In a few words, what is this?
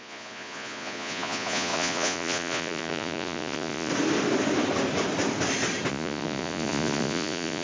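freight train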